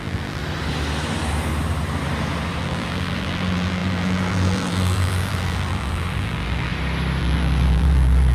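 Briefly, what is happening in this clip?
Roadside traffic.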